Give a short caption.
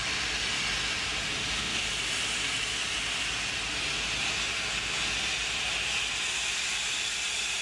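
Beyer-Garratt steam locomotive 6029 hissing loudly and steadily as steam blows out around it while it moves off slowly.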